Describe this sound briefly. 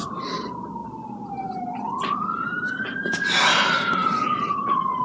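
A faint siren wailing.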